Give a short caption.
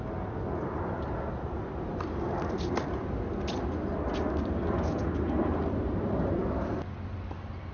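Tennis ball struck by rackets and bouncing on a hard court, sharp pops over a steady low outdoor rumble.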